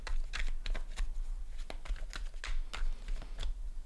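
Tarot cards being handled and shuffled by hand: a quick, irregular run of crisp card clicks and taps, about three or four a second.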